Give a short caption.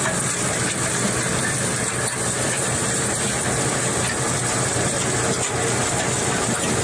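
Ore milling plant machinery running steadily: motors and a vibrating shaker table hum, over the hiss of water jetting from the spray bar across the table deck.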